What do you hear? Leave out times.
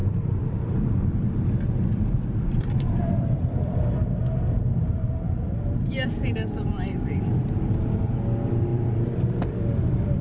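Steady engine and road rumble inside a moving Volvo's cabin.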